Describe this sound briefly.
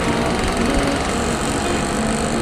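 Yamaha RX-King's 135 cc two-stroke single-cylinder engine running on the move.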